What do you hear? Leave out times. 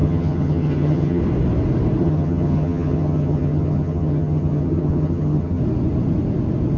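Cabin sound of a Boeing 737-800's CFM56-7B engines in reverse thrust during the landing rollout, mixed with runway rumble.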